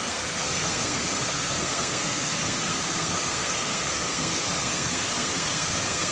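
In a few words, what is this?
stream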